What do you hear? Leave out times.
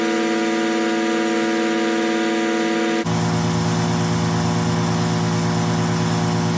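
Microdermabrasion machine's motor humming steadily.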